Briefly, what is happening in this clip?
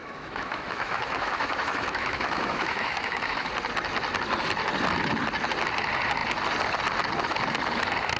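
A motorised LEGO train running on plastic LEGO track, heard from a camera riding on the train.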